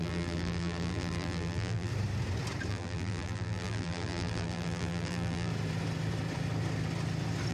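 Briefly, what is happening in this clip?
Engine of a small motor vehicle running steadily at an even low pitch while it drives along, with a steady hiss of road and wind noise above it.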